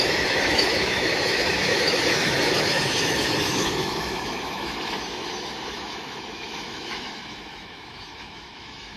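BOBRN hopper wagons of a freight train rolling past, their steel wheels running on the rails in a steady rush, fading away after the brake van passes about four seconds in.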